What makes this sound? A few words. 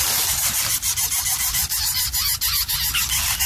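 coucal chick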